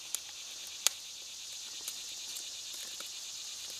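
Chicken breasts sizzling on a charcoal grill: a steady, quiet hiss with a few sharp pops.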